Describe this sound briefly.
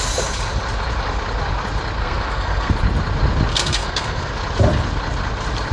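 Dump truck with its bed raised, tipping a load of rock: the engine runs the hoist under a loud, steady rushing hiss.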